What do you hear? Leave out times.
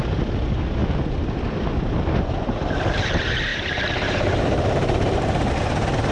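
Go-kart engine running hard under throttle, heard from onboard the kart, a steady loud drone throughout.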